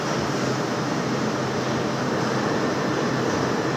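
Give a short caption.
Large CNC lathe turning a steel roll: steady noise of the running machine and the tool cutting, without breaks or changes.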